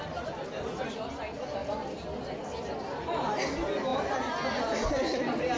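Chatter of several people talking at once, growing louder in the second half.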